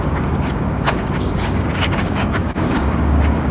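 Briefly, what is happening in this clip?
A plastic 3x3 puzzle cube being turned by hand: faint, irregular clicks and clacks as its layers are rotated.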